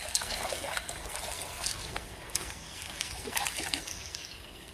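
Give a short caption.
Small stream trickling around a wading angler, with irregular splashes as a hooked trout is played toward the net.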